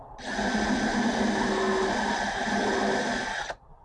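Craftsman cordless drill running at a steady speed for about three seconds, then stopping abruptly, as it drills a small hole through a wooden dowel.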